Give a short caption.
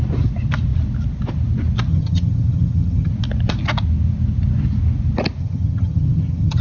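Plastic CD jewel case clicking and tapping as a disc is pressed and pried off the case's centre hub.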